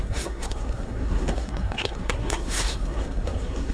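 Close-miked eating: biting off and chewing red-glazed fried chicken, with irregular wet crackles and clicks of the mouth, over a steady low hum.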